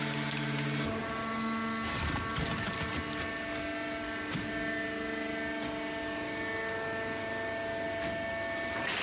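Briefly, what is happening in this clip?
Horizontal hydraulic baler running, a steady machine hum with several held pitches from its motor and hydraulic pump.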